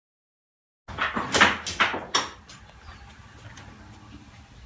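Silence, then about a second in a quick run of five or so knocks and clunks inside an enclosed metal car-hauler trailer, followed by a low steady rumble.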